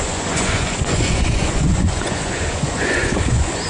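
Footsteps on a sandy dirt road and the irregular low knocks and rustle of a handheld camera rig being carried while walking, with a faint steady high insect drone.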